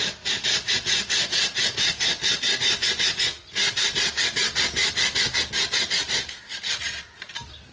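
Coarse-toothed hand saw cutting through a lightweight aerated concrete (AAC) block in quick back-and-forth strokes, about four a second, with a brief break about halfway; the sawing stops a little past two-thirds of the way in.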